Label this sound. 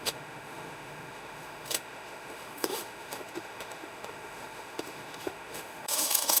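toy pieces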